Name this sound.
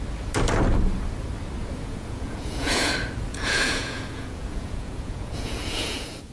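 door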